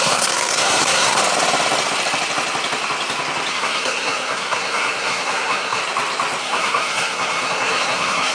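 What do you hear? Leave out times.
Royal Enfield Bullet 500's single-cylinder four-stroke engine idling steadily.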